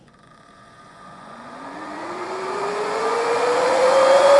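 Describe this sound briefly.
Scattered clicks and knocks.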